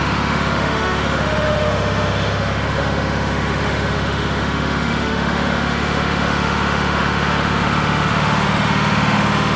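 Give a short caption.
Cub Cadet 2082 garden tractor running while mowing, a steady engine note.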